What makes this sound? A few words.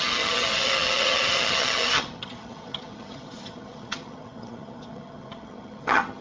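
cordless drill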